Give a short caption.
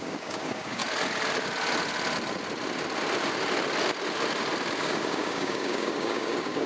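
Wind rush and riding noise from a Honda NC700X motorcycle under way, its 670 cc parallel-twin engine running beneath the steady rush.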